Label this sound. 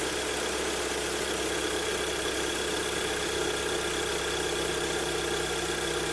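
car engine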